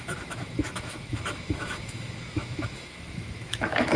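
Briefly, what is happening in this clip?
Felt-tip marker writing on paper in short, faint scratchy strokes.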